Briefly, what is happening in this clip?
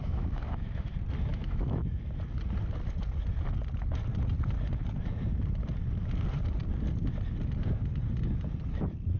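Wind noise on an action camera's microphone during a fast mountain-bike descent on a Transition Patrol, with the tyres running over dry dirt and the bike clattering over bumps in many short knocks.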